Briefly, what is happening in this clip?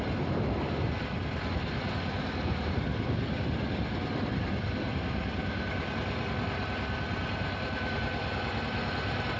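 Small wooden ferry boat's engine running steadily while the boat is under way, mixed with the rush of water.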